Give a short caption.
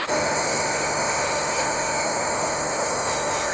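Circular saw running and cutting through a wooden 2x4 laid across sawhorses, with the blade's pitch sliding as it winds down and spins up again between cuts.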